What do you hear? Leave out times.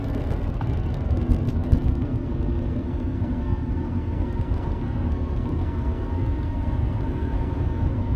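A multirotor drone's motors and propellers keep up a steady hum, over rough wind noise on the microphone.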